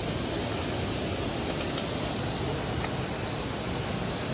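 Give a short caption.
Steady rushing noise.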